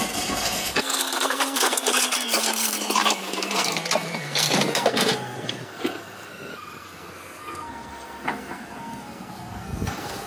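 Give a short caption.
Tata Hitachi 120 and 70 hydraulic excavators working rock and soil: diesel engines running and revving under load, with clanks and knocks of the steel buckets on stone.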